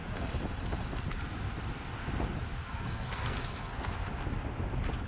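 Wind buffeting the microphone of a camera riding on a racing bicycle in a moving pack, with steady road and tyre rumble and a few sharp clicks.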